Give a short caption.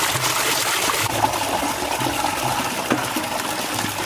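Water running from an outdoor tap into a metal basin, splashing over a pork leg being rinsed by hand. The rush of water grows louder and softer a few times as the stream and the meat are moved.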